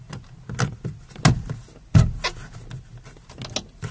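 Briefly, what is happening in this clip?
Irregular plastic clicks and knocks as a door pull handle is pressed and fitted onto a Renault Clio 1 door trim panel.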